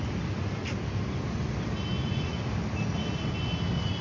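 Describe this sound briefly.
Road traffic running with a steady low rumble, and several short, high vehicle horn toots.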